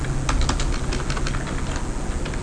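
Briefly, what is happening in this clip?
Computer keyboard being typed on: a quick, irregular run of key clicks, over a steady low hum.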